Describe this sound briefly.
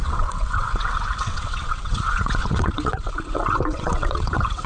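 Muffled water rushing and rumbling against a GoPro held underwater as it moves along just above a lake bottom.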